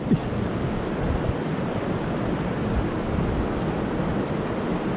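Steady rush of a shallow mountain stream running over rocks and riffles, with two short falling-pitch sounds right at the start.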